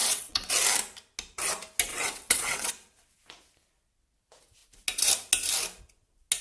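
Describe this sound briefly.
A screw-tipped scriber scratching lines into a metal sheet.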